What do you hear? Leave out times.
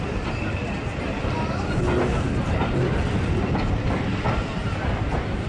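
Railway coaches of a steam-hauled train rolling past at close range: a steady rumble with the wheels clicking over rail joints.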